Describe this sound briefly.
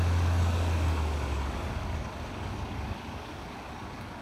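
New Flyer XN40 natural-gas transit bus pulling away and accelerating.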